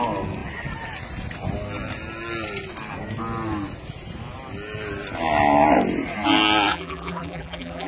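A herd of cattle mooing: many overlapping calls one after another, with the loudest just after the start and around five and a half to six and a half seconds in.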